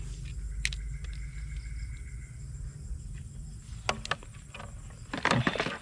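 A motor scooter's engine running with a low steady rumble that dies away about two and a half seconds in. Then a few sharp clicks, and a short louder rattle of handling near the end.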